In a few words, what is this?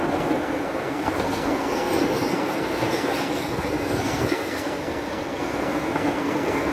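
freight train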